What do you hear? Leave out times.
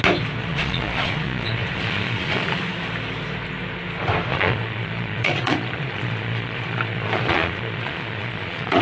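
A large metal spoon stirring macaroni and vegetables in a metal pot, clinking sharply against the pot's side several times at irregular intervals, over a steady low hum.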